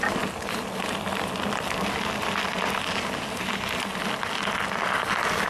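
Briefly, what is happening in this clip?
Lectric XP Lite e-bike ridden over a dirt and gravel track.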